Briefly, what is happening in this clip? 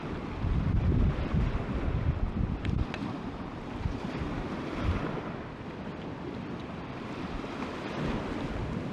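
Sea waves breaking and washing over a pebble shore, swelling and easing, with wind gusting on the microphone.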